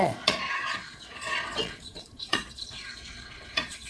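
A spoon stirring thick, sticky slime mixture in a bowl: quiet, irregular scrapes and clicks of the spoon against the bowl.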